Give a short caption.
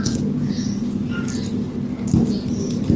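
Paper being handled and pressed with a glue stick on a plastic-covered table: light rustling and a few soft knocks.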